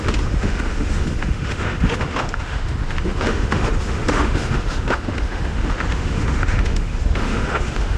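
Canyon Spectral 29 mountain bike running down a dirt forest singletrack: a steady rumble of tyres on the trail and wind on the chest-mounted camera, with frequent sharp clicks and rattles from the bike over the bumps.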